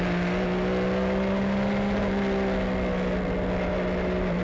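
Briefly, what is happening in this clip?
Porsche 996 GT3 Cup race car's flat-six engine at full throttle, heard loud from inside the cabin.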